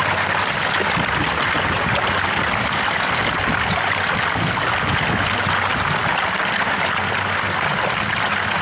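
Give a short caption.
A dense mass of farmed catfish thrashing in shallow water over a heap of feed pellets: continuous splashing made of countless small slaps and splashes.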